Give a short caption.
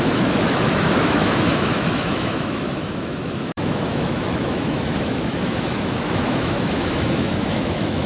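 Surf washing on a beach.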